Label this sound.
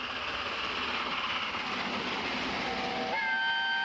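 steam locomotive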